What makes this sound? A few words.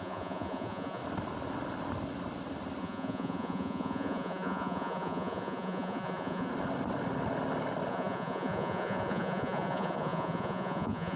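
helicopter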